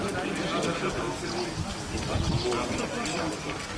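Men's voices talking in the background, overlapping and indistinct, with a few light knocks.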